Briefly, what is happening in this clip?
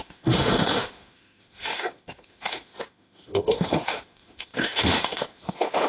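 Cardboard parcel being torn open by hand: packing tape and cardboard flaps ripping and crinkling in several rough bursts.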